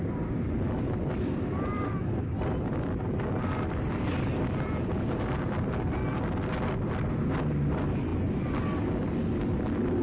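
Motorcycle engine running steadily while riding, with wind rushing over the microphone, heard from the pillion seat.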